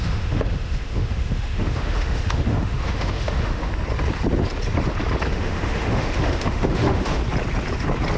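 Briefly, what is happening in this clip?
Wind buffeting the microphone of a camera on a mountain bike riding a rough trail, with constant rattling and small knocks as the bike runs over the ground.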